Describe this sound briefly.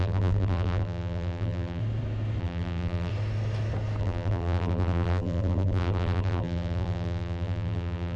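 A vehicle's engine running at a steady drone while travelling, under loud wind buffeting on the microphone.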